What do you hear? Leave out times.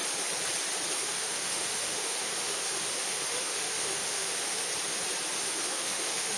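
Small cascading waterfall splashing into a rock pool: a loud, steady rush of falling water.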